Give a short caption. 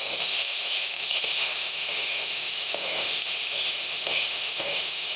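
Sliced onions sizzling steadily in hot oil in a kadai.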